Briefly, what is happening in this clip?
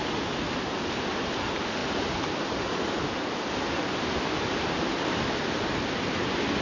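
Sea surf breaking and washing on a sandy beach: a steady, even rushing sound.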